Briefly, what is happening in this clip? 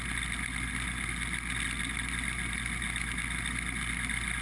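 BBV2+2 hovercraft's engine and propeller fan running steadily under way.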